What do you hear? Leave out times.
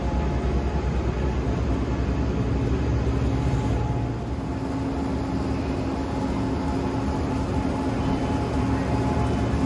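Asphalt milling machine (cold planer) running with a loud, steady machine drone.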